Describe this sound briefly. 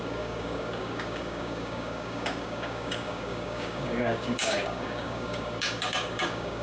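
Metal tools clinking and scraping against a chainsaw while its chain tensioner screw is worked with a screwdriver.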